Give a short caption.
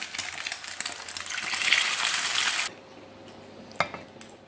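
Clips of ambient sound cut together: a low steady hum, a short near-silent gap.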